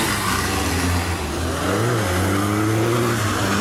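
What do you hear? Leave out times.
Peugeot autocross car's engine revving hard.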